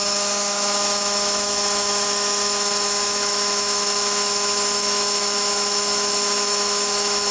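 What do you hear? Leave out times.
Gorton 0-16A Super Speed vertical mill spinning a router bit at about 12,000 RPM while it roughs out Claro walnut. A steady high-speed whine with many overtones.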